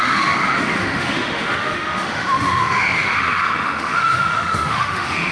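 Many children shouting and squealing at once in a gymnasium, with running footsteps and rubber balls bouncing on the wooden floor.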